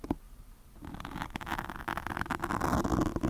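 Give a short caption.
Long fingernails scratching and rubbing a foam microphone windscreen right against the microphone, in long stretches broken by short pauses.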